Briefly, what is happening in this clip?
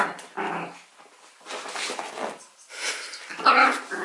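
Small white dog growling and grumbling in a run of short vocal bursts, with an occasional bark mixed in.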